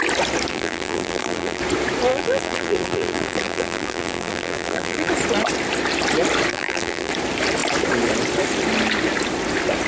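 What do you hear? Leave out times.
Water lapping against moored boats.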